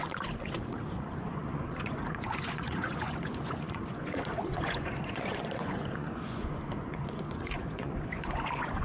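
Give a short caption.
Kayak paddle strokes.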